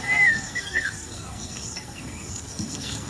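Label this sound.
bird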